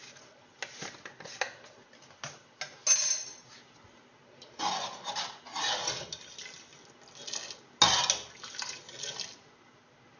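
Metal ladle stirring chickpea curry in a metal pot, scraping and knocking against the pot's sides and bottom. There is a sharp ringing clink about two and a half seconds in, and longer scraping stretches later on.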